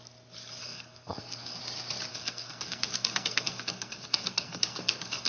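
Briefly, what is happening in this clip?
Wire whisk stirring thick cake batter in a glass bowl.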